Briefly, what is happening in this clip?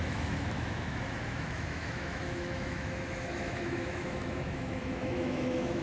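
A large vehicle engine idling steadily: a low hum with a few steady tones that shift slightly in pitch.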